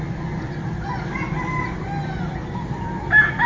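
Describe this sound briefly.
Rooster crowing.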